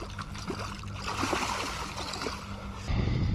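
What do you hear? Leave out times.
Water trickling and splashing, with small clicks, as a freshly caught striped bass is handled in the shallows.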